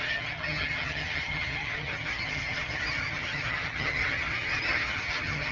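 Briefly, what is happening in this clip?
A large flock of gulls calling constantly, many overlapping harsh cries.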